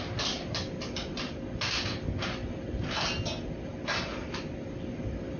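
A kitten's paws scuffling and skittering on a hardwood floor as she pounces on and grabs a toy: a run of short, irregular scraping and rustling noises.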